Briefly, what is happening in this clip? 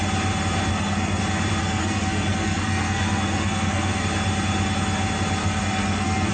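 Miele front-loading washing machine running at a steady speed: a steady motor whine at one pitch over a low drum hum.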